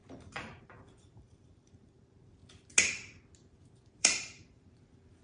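Leaves being stripped by hand off a rosemary stem: a faint rustle about half a second in, then two sharp, crisp rips about a second and a half apart near the middle.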